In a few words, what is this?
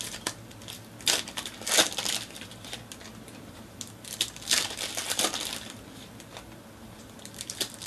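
foil wrapper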